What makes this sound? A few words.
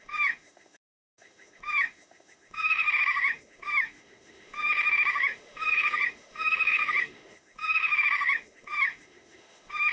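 animal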